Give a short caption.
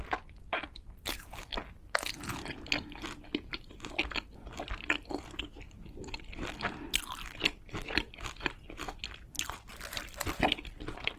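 Close-up chewing of a hazelnut Nutella cronut, its flaky laminated pastry giving many small crackles throughout.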